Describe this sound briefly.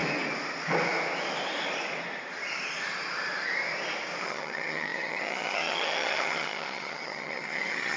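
Radio-controlled stadium trucks running laps, their motors and drivetrains whining in a pitch that keeps rising and falling with the throttle. Several sharp knocks come through.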